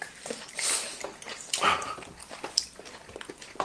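People eating at close range: wet chewing, lip smacks and bites into seedless red grapes, a run of short clicks with a couple of brief squelches.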